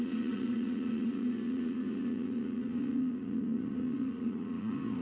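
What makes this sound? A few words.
electric guitar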